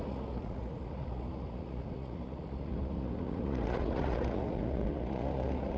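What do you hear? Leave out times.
Riding noise from a motorcycle in city traffic: a steady rumble of engine and wind on the microphone, with other vehicles passing.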